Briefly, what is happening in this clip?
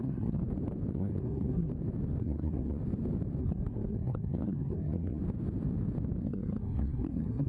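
Wind buffeting the microphone of a camera on a moving maxi-scooter, a steady low rumble at road speed.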